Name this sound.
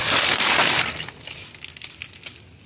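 plastic wrap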